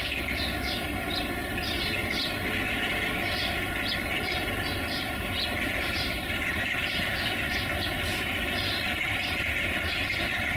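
Small birds chirping many times over the faint, steady sound of a Romanian 060-DA (LDE2100) diesel-electric locomotive slowly approaching with a freight train.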